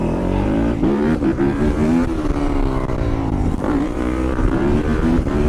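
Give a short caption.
Yamaha dirt bike engine revving hard through a wheelie, its pitch swinging down and up several times as the throttle is worked.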